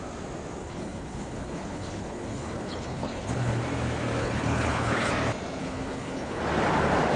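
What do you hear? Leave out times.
City street ambience dominated by road traffic noise, cut together from several clips.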